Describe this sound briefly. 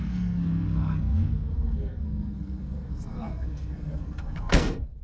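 A car engine running, heard from inside the cabin as a steady low rumble.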